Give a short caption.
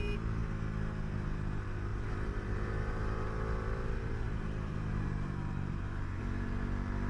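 Bajaj Dominar 400's single-cylinder engine running steadily at cruising speed.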